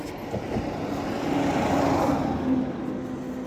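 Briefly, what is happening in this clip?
A road vehicle passing.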